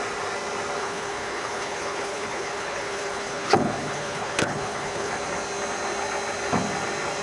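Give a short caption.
WEISS WBL290F lathe running with a steady motor and gear whine. A few sharp metallic clicks and knocks come over it.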